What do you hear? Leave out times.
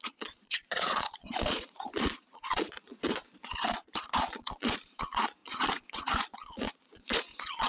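Biting and chewing a frozen slab of ice set with dark green beads: many sharp, irregular crunches as the ice cracks between the teeth, with chewing in between.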